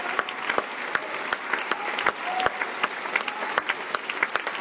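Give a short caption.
Theatre audience applauding steadily through curtain calls, a dense mass of clapping at an even level, with some voices in the crowd mixed in.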